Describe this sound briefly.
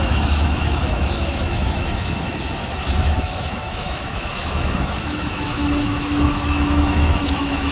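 Diesel locomotive idling close by.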